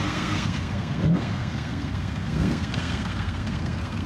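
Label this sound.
car engine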